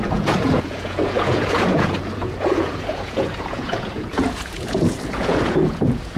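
Sea water slapping and splashing irregularly against the hull of a small boat, with a low steady hum underneath that fades out about two and a half seconds in.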